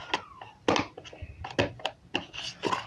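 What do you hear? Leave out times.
Irregular sharp clicks and taps from a small pink plastic toy baby-wipes case being handled, with light rustling in between.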